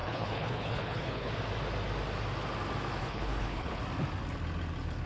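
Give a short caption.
Ram heavy-duty pickup truck carrying a slide-in camper, driving slowly on a dirt track with a steady engine and tyre noise.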